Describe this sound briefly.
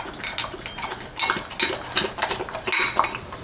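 Boxer dog lapping water from a stainless steel bowl.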